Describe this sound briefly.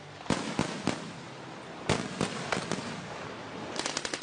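Fireworks display: aerial shells going off in a string of bangs and crackling bursts.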